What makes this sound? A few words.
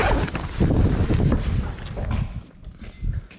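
tent rustling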